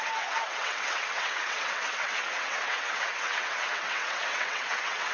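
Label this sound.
applause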